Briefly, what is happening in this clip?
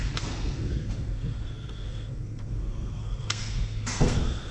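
A door being opened and shut.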